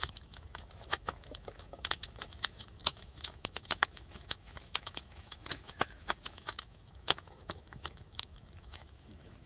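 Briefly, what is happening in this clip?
Wood campfire crackling, with irregular sharp pops and snaps from the burning logs.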